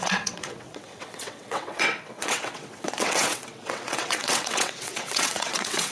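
Crinkling and rustling in repeated bursts as crushed malt is tipped and stirred into the mash water in a stainless brew kettle, with one short metallic clink a little under two seconds in.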